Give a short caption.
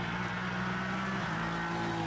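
Race car engine at full throttle, accelerating hard up a hillclimb road, its pitch stepping down at each gear change.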